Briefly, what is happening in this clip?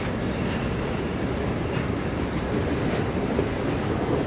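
Freight cars of a long mixed train rolling past close by: a steady rumble of steel wheels on rail.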